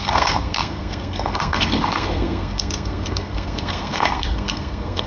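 Irregular small clicks and taps of a steel rod, a coil spring and plastic toy parts being handled and fitted together by hand.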